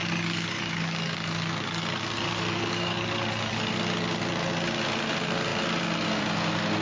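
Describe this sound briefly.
Toro MultiForce stand-on mower with its grass bagger running, engine steady under mowing load.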